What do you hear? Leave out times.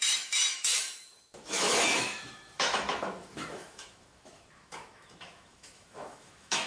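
A hammer knocking steel flat bars through slots cut in an upright steel bar, heard as runs of quick, sharp metal clanks.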